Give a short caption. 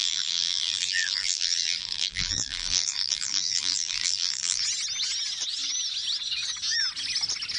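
Bird-lure recording of many small songbirds calling at once, built around agitated common iora (cipoh) calls: a loud, dense mix of overlapping chirps and rising and falling whistles.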